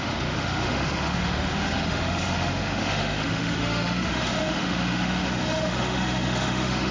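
Landini DT85 4WD tractor's diesel engine working under load as it pushes mud with its front blade, running steadily and picking up revs about three seconds in.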